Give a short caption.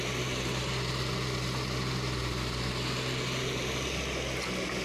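JCB 16C-1 mini excavator's diesel engine running under hydraulic load while it digs.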